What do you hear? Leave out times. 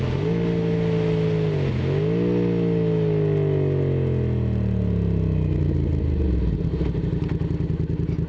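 Motorcycle engine under way with a few quick dips in pitch.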